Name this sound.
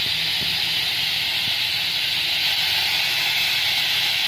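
compressed air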